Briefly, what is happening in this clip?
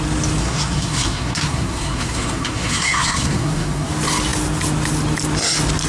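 Light clicks, cracks and rustles of hands handling dry twigs and kindling in a fire pit.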